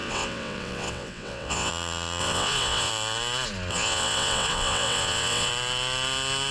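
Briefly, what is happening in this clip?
Racing kart engine heard onboard at full race pace, its pitch climbing as it accelerates and dropping sharply as the driver lifts off for corners, over and over.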